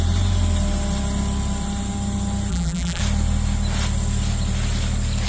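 Daihatsu Terios 4x4's engine running at low revs as it crawls through muddy ruts, a steady low hum that shifts slightly about two and a half seconds in.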